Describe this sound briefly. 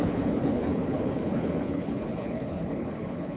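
In-car running noise of a Fukuoka City Subway 3000A series linear-motor metro train: a steady, dense rumble of wheels and tunnel air.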